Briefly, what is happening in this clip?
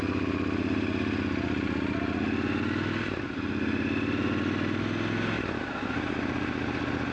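Triumph Scrambler 1200 XC's 1200 cc parallel-twin engine running on the move, revving up and easing off through several gear changes.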